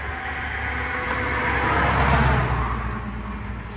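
A road vehicle passing close by: its noise swells to its loudest about halfway through and then fades, over a steady low hum.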